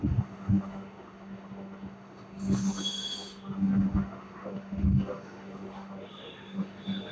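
Open conference-call microphone picking up scattered low thuds and rustles of someone moving, over a steady low electrical hum. A brief high-pitched tone sounds a little over two seconds in.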